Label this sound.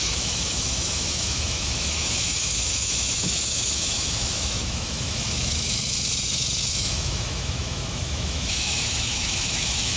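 ambient hiss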